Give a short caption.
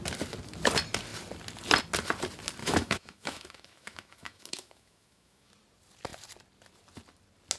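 Fluffy shaving-foam slime being kneaded, pressed and squeezed by hand, giving off dense, irregular crackling.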